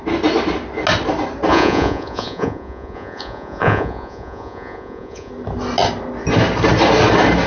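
Metal spoon scraping and clinking against a ceramic plate while eating, with three sharp clinks spread through it and a longer stretch of handling noise near the end.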